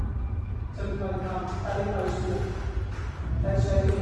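Speech only: a man's voice calling out cues in two short phrases, about a second in and again near the end, over a low steady room rumble.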